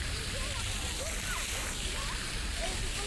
yokohama, fountain at stadium
A water fountain close to the baseball stadium. The sound of the water spraying unregular in the early morning wind and then a bigger crowd of school pupils passing by two by two.
international city scapes - social ambiences and topographic field recordings